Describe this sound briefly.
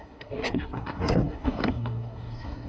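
Gear being handled on a plastic kayak while a fish shot with a bowfishing arrow is hauled in: a string of clicks and knocks of the bow, line and paddle against the hull.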